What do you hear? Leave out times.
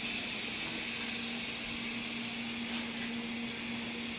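Steak sizzling on a hot electric grill plate.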